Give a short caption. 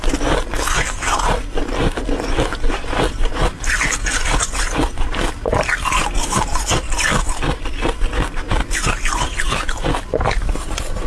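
Shaved ice being crunched and chewed in the mouth: a dense, continuous crackle of small crunches.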